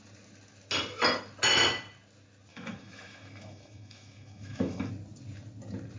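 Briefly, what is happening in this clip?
A glass bowl and a spatula knocking against an aluminium cooking pot as chopped onions are tipped in.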